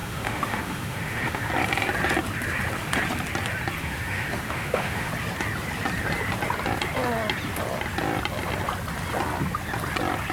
Hog Island - Hog Island Cormorants and other Ambience
This was recorded shortly before dusk (I don't recall the exact time of day) on the north shore of Hog Island. Countless numbers of cormorants (along with seagulls and some other small ocean birds) were perched in the leafless trees on the island. I'm recording from below the islands rock, on the sandy shore, mic facing up at the birds. There was a massive amount of bird droppings and you could hear/see some of them splatting against the rock (though i'm not sure I could pick them out in this recording). This was recorded on my Zoom H4n. Note: This is the first field recording I've edited and shared, so I hope it is up to snuff.
California, United States of America, 1 June 2019, 17:00